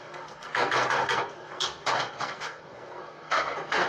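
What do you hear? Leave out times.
Kitchen dishes clinking and knocking as oatmeal is dished into a bowl.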